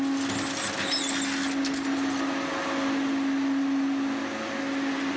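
Shark 1100 hydraulic scrap shear working a load of scrap rebar: a steady machine hum from its hydraulic power unit, easing off shortly before the end. About a half to two seconds in, the steel bars scrape and crackle as the press plate squeezes them down.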